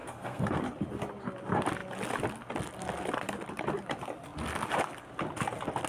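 Cardboard and plastic toy packaging being handled: irregular rustling, crinkling and light knocks.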